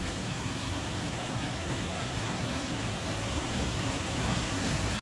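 Waterfall water rushing and cascading over rocks, a steady even hiss of falling water. It cuts out for a moment near the end and comes back a little louder.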